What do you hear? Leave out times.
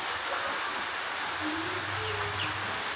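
Steady hiss of rain falling on trees and foliage, with a few short, high bird chirps over it.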